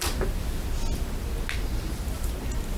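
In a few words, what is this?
click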